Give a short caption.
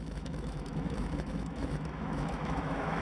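Wind and road noise rushing over a bicycle-mounted camera while riding.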